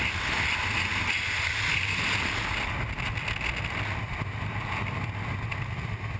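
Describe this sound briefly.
Steady wind rush over a GoPro camera in skydiving freefall.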